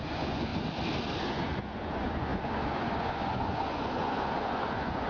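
Road traffic passing close by on the bridge roadway: a steady noise of car engines and tyres.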